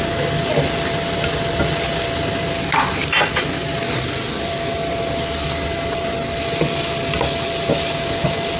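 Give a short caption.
Gulab jamun dough balls sizzling steadily as they deep-fry in hot oil in a wok, stirred and turned with a spoon that clicks sharply against the pan now and then. A faint steady hum runs underneath.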